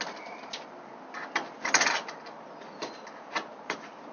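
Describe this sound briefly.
Irregular metallic clicks and scrapes from a hand tool working at a stuck self-tapping screw in a door hinge.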